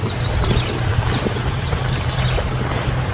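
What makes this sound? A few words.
ambience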